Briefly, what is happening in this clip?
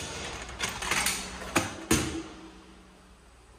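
Irregular knocks and bangs, like doors and gear being handled, over a steady low hum. The knocks come in several clusters.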